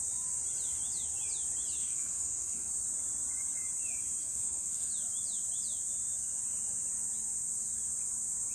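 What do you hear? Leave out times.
Steady high-pitched drone of an insect chorus, the loudest sound.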